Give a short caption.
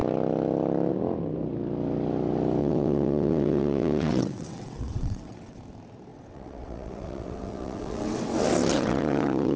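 Harley-Davidson Milwaukee-Eight 114 V-twin with an S&S 465 cam, breathing through a Bassani Road Rage III 2-into-1 exhaust.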